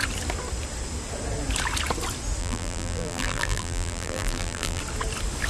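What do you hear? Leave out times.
Hands handling wet banana-trunk sheaths and leaves: scattered clicks, rustles and soft splashes.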